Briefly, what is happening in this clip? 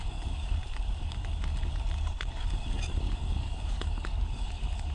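Wood fire crackling in a small folding fire stand, with scattered sharp pops, over a steady low rumble.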